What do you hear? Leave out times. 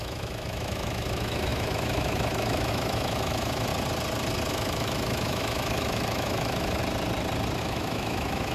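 Toyota Land Cruiser Prado's four-cylinder D-4D common-rail turbo-diesel engine idling steadily.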